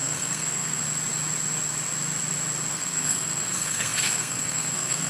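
Outdoor background with a steady high-pitched whine and a faint low hum, with brief soft rustles of macaques moving over the leaf-strewn ground around two and a half and three and a half seconds in, and a faint tick near the end.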